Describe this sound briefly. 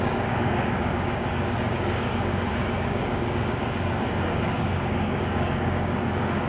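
A ferry's engines running with a steady low hum under an even rush of wind and the churning wake.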